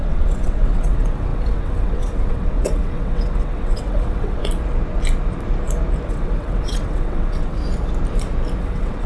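A person chewing pizza with a bread-like crust, with irregular small wet clicks and crackles from the mouth and crust.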